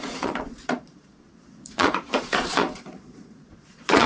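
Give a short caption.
Grey plastic drain pipe fittings clattering and knocking against each other and the plastic crates as they are rummaged through, in several bursts with short pauses between.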